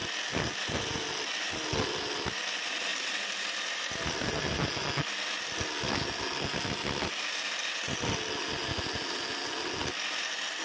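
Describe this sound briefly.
Angle grinder grinding down a weld bead on steel rebar, running loud and continuous.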